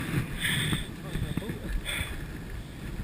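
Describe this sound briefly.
Muddy water sloshing and splashing in a few short bursts around a stuck dirt bike, over a low rumble of wind on the microphone.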